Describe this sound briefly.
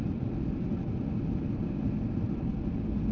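Cabin noise of a Boeing 737-800 taxiing after landing: a steady low rumble of its CFM56 jet engines and wheels on the pavement, with a faint hum.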